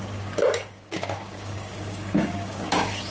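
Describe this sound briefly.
Chicken simmering in masala in an aluminium pot, a soft steady sizzle and bubbling, with a few sharp knocks against the pot.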